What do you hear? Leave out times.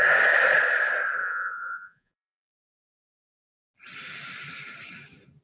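A woman taking slow, deep breaths.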